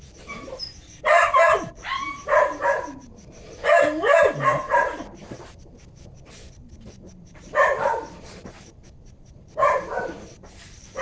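A dog barking in short bursts: two quick double barks in the first half, then single barks every couple of seconds.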